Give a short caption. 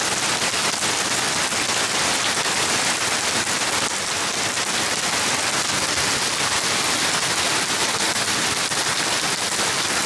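Heavy rain pouring onto a concrete driveway and wet street, a steady hiss.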